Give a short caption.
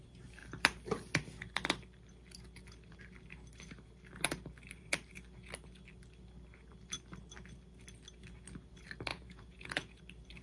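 A tabby cat eating from a glass bowl: irregular chewing and crunching with small clicks.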